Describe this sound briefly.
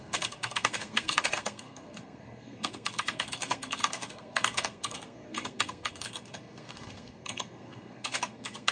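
Typing on a Logitech G610 mechanical keyboard with Cherry MX Blue switches: a fast, uneven run of sharp key clicks, the audible click of the blue switches, broken by a few short pauses.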